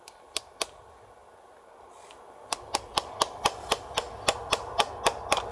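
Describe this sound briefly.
Sharp metal-on-metal taps on a screwdriver set against the rusted pivot pin of the parking-brake lever on an old rear drum-brake shoe, working the lever free.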